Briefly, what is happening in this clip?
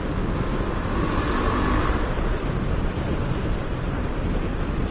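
KTM Adventure motorcycle riding at speed through a road tunnel: engine running under a steady rush of wind and road noise.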